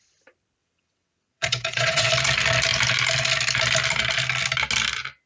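A handful of polyhedral dice clattering down the resin spiral ramp inside an acrylic tube and out into the tray: a dense, rattling run of clicks lasting about four seconds that stops suddenly.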